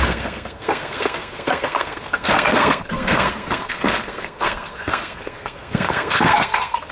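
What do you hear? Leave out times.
Camping gear being handled by hand.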